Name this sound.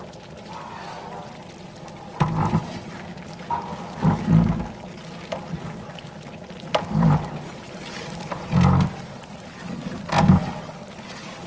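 stirring sauce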